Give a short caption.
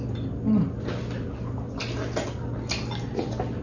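Close-up eating sounds from a Cajun seafood boil: wet chewing, squishing and scattered smacking clicks, over a steady low hum.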